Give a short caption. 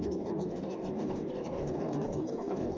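Bolliger & Mabillard wing coaster train being hauled up the chain lift hill: a steady mechanical rumble of the lift chain with rapid, continuous clicking of the anti-rollback ratchet.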